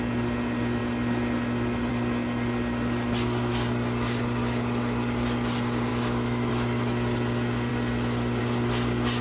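Homerunpet pet blow dryer running steadily: an even motor hum over the rush of air from its hose as it blows on a dog's coat. It cuts off right at the end.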